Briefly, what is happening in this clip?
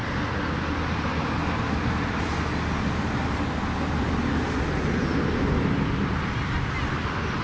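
Steady outdoor background hum of road traffic.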